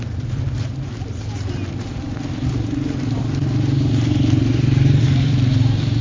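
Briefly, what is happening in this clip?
Busy street ambience on a rain-wet city street: passers-by talking and traffic.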